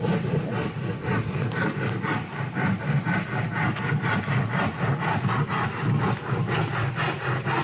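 Hand saw cutting through a wooden board in quick, regular back-and-forth strokes, about four a second.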